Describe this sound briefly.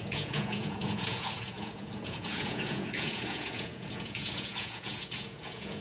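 Kitchen tap running into a stainless steel sink. A hard plastic 3D-printed box is being scrubbed with a scrubber under the stream, and the rubbing comes and goes with the strokes.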